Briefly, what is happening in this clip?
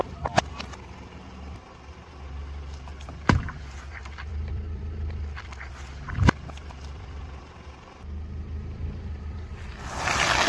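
Car's tyre rolling slowly over objects with the engine running low, crushing them with sharp cracks and crunches.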